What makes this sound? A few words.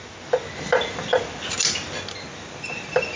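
hammer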